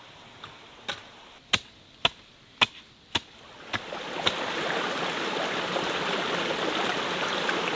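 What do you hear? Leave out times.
A garden hoe striking the soil between potato rows.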